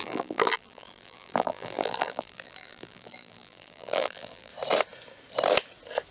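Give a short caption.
Kitchen knife chopping onions on a wooden cutting board: irregular sharp chops, a few quick runs of strokes and some short pauses.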